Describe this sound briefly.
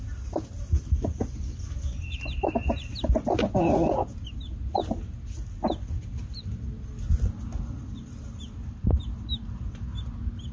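Hens clucking in short, irregular bursts.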